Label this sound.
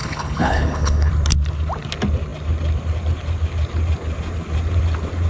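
kayak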